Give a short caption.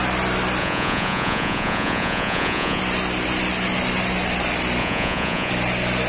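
Tractor diesel engine running steadily while hitched to a heavy harrow in a pull.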